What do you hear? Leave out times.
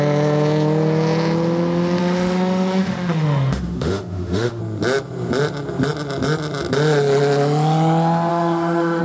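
A small hatchback race car's engine revving hard through a slalom course.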